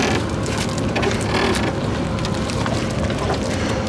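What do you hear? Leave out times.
Steady splashing, rushing water noise around a small fishing boat, with a low rumble and a few brief knocks.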